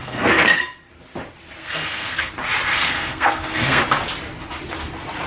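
IKEA Tärendö flat-pack table top and its cardboard packing being lifted and shifted on the floor: cardboard scraping and rustling, with a sharp knock just under a second in.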